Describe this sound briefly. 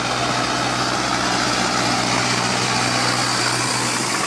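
Mahindra 605 tractor's diesel engine running under load while its rotavator churns through the soil, a steady hum with a wide grinding rush.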